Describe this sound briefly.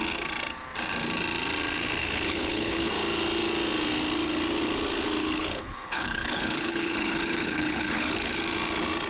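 Wood lathe running with a skew chisel cutting along a spinning oak spindle: a steady hiss of shaving mixed with a humming tone. The sound dips briefly a few times along the way.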